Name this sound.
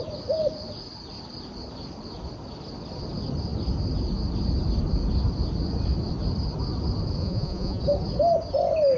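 dove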